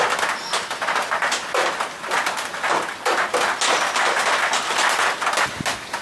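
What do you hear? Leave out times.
Small hand-tool work on a wooden lure body: light scratching, taps and many short sharp clicks of a pen and small pliers against the wood and a wire eye. A bird calls in the background.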